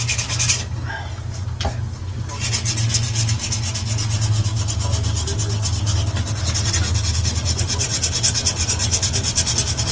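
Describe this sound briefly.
Hand-sanding a knife clamped in a vise with 150-grit sandpaper.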